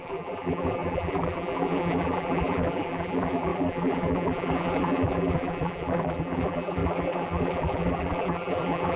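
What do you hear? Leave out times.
Train running on the rails, heard from inside the coach at an open window: a steady rumble and clatter of wheels over the track.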